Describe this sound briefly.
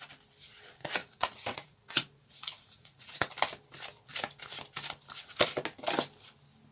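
A deck of large Angels, Gods and Goddesses oracle cards being shuffled by hand.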